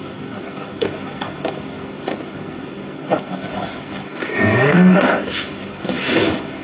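Spot welder probes pressed onto the nickel connection plates of a Milwaukee M18 battery pack, with a few sharp light clicks over a steady low hum. A short loud sound rising in pitch comes about four and a half seconds in, and quick metal taps follow near the end.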